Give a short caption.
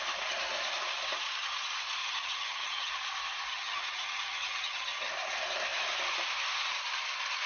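Battery-powered Plarail toy trains, MTR Airport Express models, running on blue plastic track.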